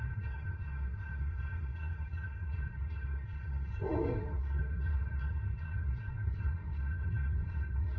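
Railroad crossing warning bell ringing steadily over a low rumble. About four seconds in, a short horn blast sounds for about half a second.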